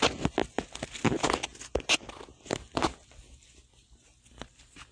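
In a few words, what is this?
footsteps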